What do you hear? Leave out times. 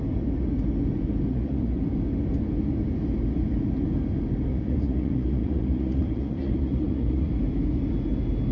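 Steady cabin noise inside an Airbus A321 airliner in flight, descending low over the ground: a constant low rumble of engines and airflow with a faint, steady high whine above it.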